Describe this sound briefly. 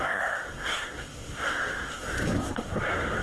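Indistinct, distant voices.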